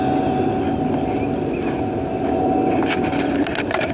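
Steady drone of a vehicle engine running, with a faint constant tone over a broad rumble, and a few sharp clicks near the end.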